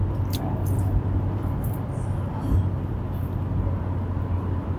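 Steady hum of a car's engine and tyres heard from inside the cabin while driving on the highway, strongest in a low drone, with a few faint high crackles over it.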